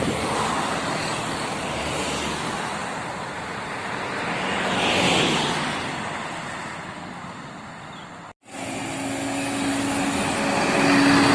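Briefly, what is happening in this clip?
Large tour buses in a convoy driving past one after another.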